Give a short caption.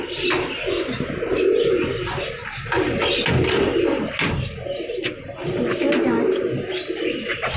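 Domestic pigeons cooing steadily in a loft, with several short rustles and knocks along the way.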